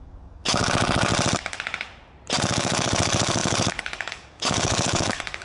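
Tokyo Marui MP5SD NGRS electric airsoft gun firing on full auto: three rapid bursts of shots, the middle one the longest, each trailing off in a few quieter clicks.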